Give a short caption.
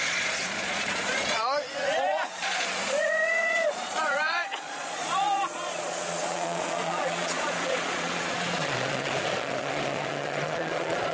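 Turbocharged Dodge drag cars running down the strip.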